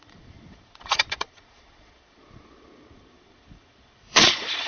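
A single rifle shot about four and a half seconds in, its report trailing off in an echo; it ends a timed shooting stage. A few light clicks come about a second in.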